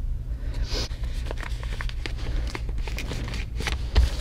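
Photocards and plastic binder sleeves being handled: soft crinkling and sliding with scattered light clicks, and a sharper tap near the end.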